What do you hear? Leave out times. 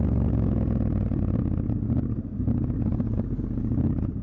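Triumph Scrambler 1200 XC's parallel-twin engine running under way, heard from the rider's seat.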